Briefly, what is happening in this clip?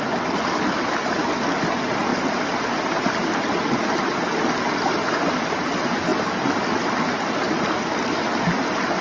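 Shallow mountain creek running over rocks: a steady rush of water.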